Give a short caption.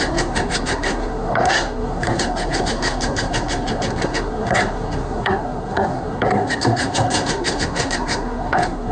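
Curved mincing knife rocked rapidly across a white plastic chopping bowl, mincing onion: a fast, steady run of fine clicks and scraping as the blade meets the board.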